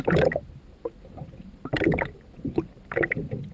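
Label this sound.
water sloshing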